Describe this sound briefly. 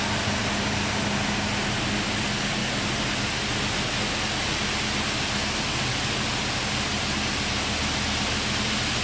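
Diesel-hauled KTM intercity passenger train at a station platform, its engine humming steadily under a broad hiss.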